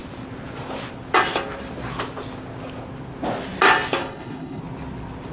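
A metal ladle clanking against a metal bucket: two loud clanks, about one and a half seconds in and near four seconds, with a few lighter clinks between and near the end.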